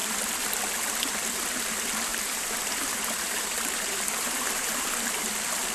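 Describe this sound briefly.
Clear stream's running water, a steady rush that does not change.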